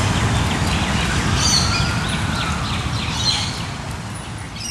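City park ambience after rain: a steady low hum of distant city traffic with a few short bird chirps, the whole fading out.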